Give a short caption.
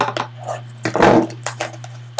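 Sealed trading-card packs being handled and set down on a table.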